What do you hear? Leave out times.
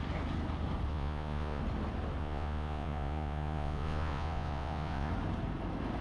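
Motorcycle engine running steadily while under way, with wind and road noise.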